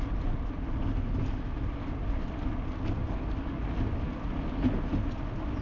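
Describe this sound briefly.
Bicycle rolling over cobblestone paving: a steady rumble and rattle from the tyres jolting over the stones.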